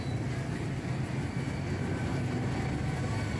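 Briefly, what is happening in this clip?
A steady, loud, low mechanical hum that holds without a break, with a few faint high tones over it.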